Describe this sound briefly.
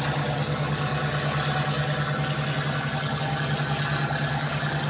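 Diesel engine of a river tugboat towing a train of cargo barges, running steadily with an even low pulsing.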